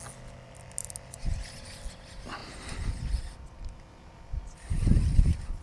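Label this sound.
wind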